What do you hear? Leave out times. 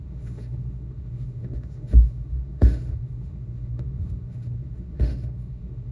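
Needle and thread drawn through taut 25-count Lugana evenweave fabric while cross stitching: a soft scratchy rubbing.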